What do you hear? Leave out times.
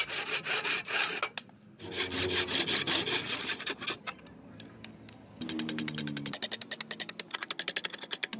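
Hand saw cutting a hardwood axe-handle blank in steady back-and-forth rasping strokes.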